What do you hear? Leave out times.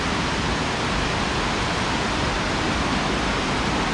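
Waterfall whitewater rushing over rocks: a loud, steady, even rush with no breaks.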